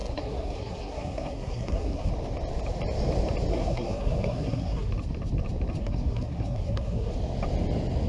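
Wind buffeting the microphone: a loud, steady low rumble with no pitch.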